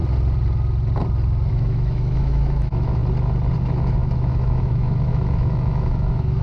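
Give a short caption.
Farm quad bike engine running steadily as it drives across a grass paddock.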